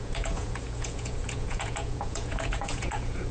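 Typing on a computer keyboard: a quick, irregular run of key clicks, several a second, over a steady low hum.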